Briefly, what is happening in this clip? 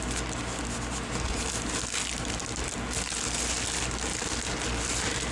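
Clear plastic bag crinkling irregularly as skeins of yarn are handled and pulled out of it.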